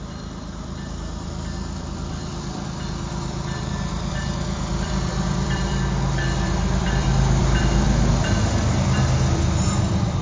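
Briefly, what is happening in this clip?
BNSF diesel freight locomotive rumbling slowly past with its train of flatcars.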